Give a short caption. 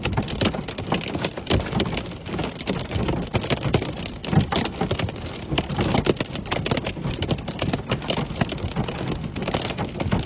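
Hail pelting the car's roof, hood and windshield, heard from inside the car: a dense, steady clatter of countless small hits from an intense hail core.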